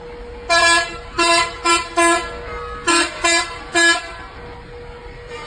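A bus's telolet horn sounding seven short blasts in two quick phrases, four then three, with a pause of under a second between them.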